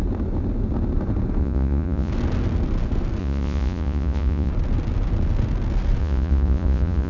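Rumbling, crackling roar of the Atlas V rocket's RD-180 first-stage engine and four solid rocket boosters during ascent. It grows louder and brighter about one and a half seconds in.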